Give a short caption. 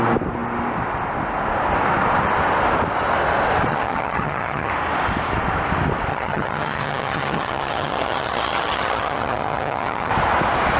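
Steady road traffic noise from passing cars.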